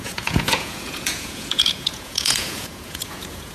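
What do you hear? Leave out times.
Plastic LEGO bricks clicking as they are pressed onto a brick plate and handled, with light rattling of loose pieces: scattered sharp clicks.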